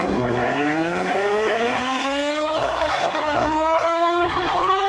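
Sport motorcycles launching off the line in a drag race. The engines rev hard, their pitch dipping briefly at the launch and then climbing steadily, with a short drop about three seconds in.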